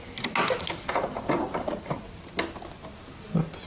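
A few short, scattered clicks and knocks, the loudest about half a second in, from plugging the power cord into a Bernina L890 overlocker and switching it on.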